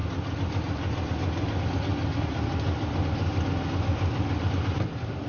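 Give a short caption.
Engine running steadily close by.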